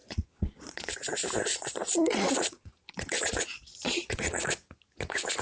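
Rustling and scraping of fabric close to the microphone, in irregular bursts, with one short vocal sound that bends in pitch about two seconds in.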